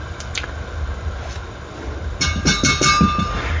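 A 70-watt high pressure sodium ballast trying to strike an arc in a 1000-watt sodium bulb that has just gone out, over a low steady hum. It is quiet at first; then, about two and a half seconds in, a burst of irregular sharp clicks with a faint high buzz runs for about a second and a half.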